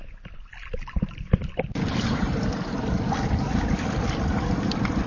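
Muffled water sloshing with a few knocks against a camera at the sea surface. About one and a half seconds in it changes to a steady rush of wind on the microphone and water around a boat.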